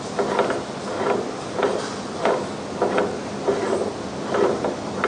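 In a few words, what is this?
nut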